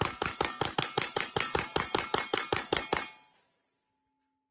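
Glock 19 9mm pistol fired in a rapid mag dump, about five shots a second, emptying the magazine and stopping abruptly a little past three seconds in.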